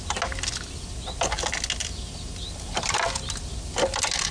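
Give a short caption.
Scattered plastic clicks and knocks from handling a portable radio's cabinet and battery compartment, with a few bird chirps in the background.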